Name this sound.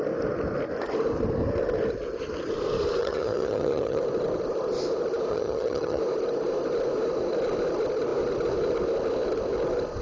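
skateboard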